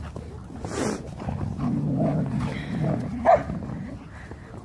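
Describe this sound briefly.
A pack of huskies and other dogs playing in the snow.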